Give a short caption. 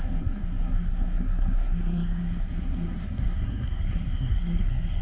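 Mitsubishi Crystal Mover light-rail car running along its guideway, heard from inside the car: a steady low rumble from the rubber tyres and drive.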